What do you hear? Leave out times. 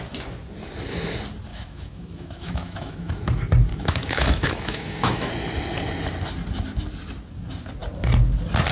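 Yu-Gi-Oh! trading cards being flicked through and slid against each other by hand, in a few short rustling bursts, with the crinkle of a foil booster-pack wrapper.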